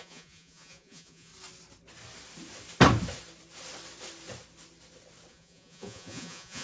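A kitchen cupboard bangs once, sharply, about three seconds in. Before it there is quieter rustling as a disposable glove is pulled off.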